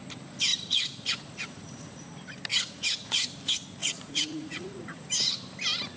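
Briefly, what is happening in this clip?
A baby monkey crying.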